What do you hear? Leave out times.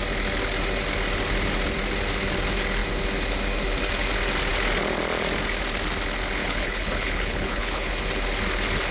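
Helicopter in flight with its doors off: steady, loud rotor and engine noise, mixed with wind rushing past the open cabin.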